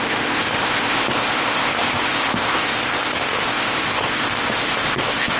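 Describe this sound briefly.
Steady rain falling, with individual drops landing as sharp ticks at irregular moments throughout.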